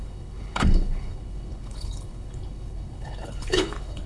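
Wet canned spinach being poured from a tipped tin can into a glass bowl: a loud short sound about a second in, a smaller wet plop near the end, and faint liquid drips between them.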